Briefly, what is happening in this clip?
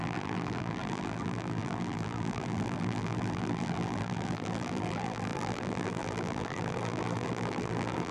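TU2 narrow-gauge diesel locomotive's engine running under load as it draws its train away.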